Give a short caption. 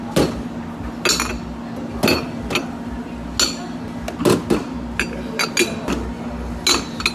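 Dishes and glassware clinking and knocking as they are handled at a cafe counter.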